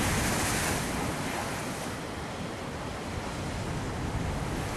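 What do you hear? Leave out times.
Stormy sea surf.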